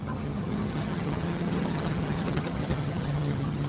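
Small boat's motor running steadily, a low wavering hum, with wind and water noise.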